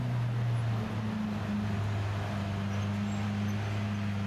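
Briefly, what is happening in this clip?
Lamborghini Aventador's V12 engine idling low and steady as the car creeps forward.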